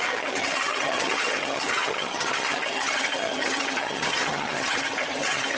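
Rapid, irregular metallic clicking and clattering over a steady low hum.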